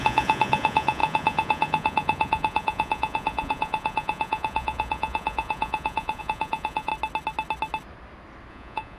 Aalst, België - Red light
A red light regulates the traffic for blind people.